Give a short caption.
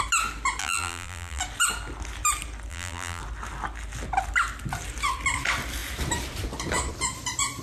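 A dog chewing a squeaky plush toy, setting off runs of short, quick squeaks.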